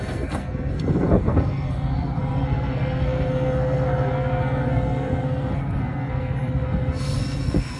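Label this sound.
commuter train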